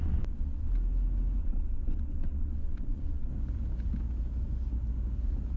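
Car driving slowly, heard from inside the cabin: a steady low rumble of engine and road noise, with one light click about half a second in.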